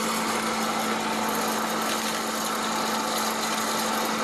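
Freshpop popcorn vending machine running with a loud, steady hum and whir as it pops and dispenses popcorn into a paper bag.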